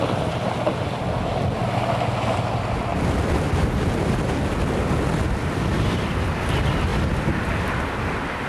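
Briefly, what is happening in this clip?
Snowstorm wind buffeting the microphone, with a vehicle engine humming steadily underneath.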